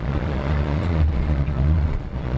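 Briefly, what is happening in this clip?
Steady rumble of a car driving along at road speed, heard inside the cabin.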